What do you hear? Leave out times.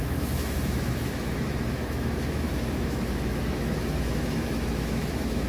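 Steady rushing of water spraying onto and falling from a package-type air-conditioning unit as it is washed down during maintenance, over a steady low machine hum.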